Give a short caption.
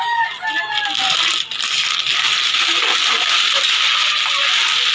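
Noodles and vegetables sizzling in a wok as a metal spatula scrapes and stirs them.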